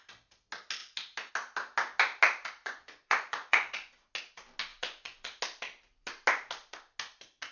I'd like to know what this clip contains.
Sound effects > Human sounds and actions
Applause walking around room 3
Applaud, Applauding, Applause, AV2, clapping, FR-AV2, individual, indoor, NT5, person, Rode, solo, Solo-crowd, Tascam, XY